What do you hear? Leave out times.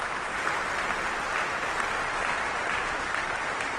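Crowd applauding.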